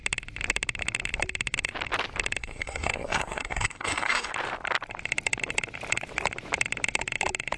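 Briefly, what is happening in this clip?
Bicycle rolling over a paved path, its frame and front wire basket rattling in a dense, continuous clatter.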